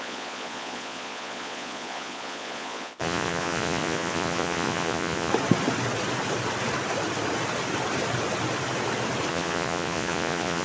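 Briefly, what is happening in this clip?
Steady rushing of a stream.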